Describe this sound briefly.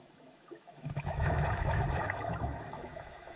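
Scuba diver breathing underwater through a regulator: a gush of exhaled bubbles that fades away.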